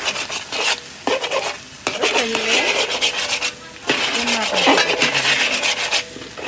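Two metal spatulas scraping and rasping against a steel wok in quick repeated strokes, stirring and chopping scrambled egg, with a few brief pauses.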